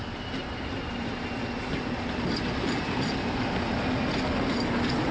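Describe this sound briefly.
Diesel locomotive hauling a train of coaches past.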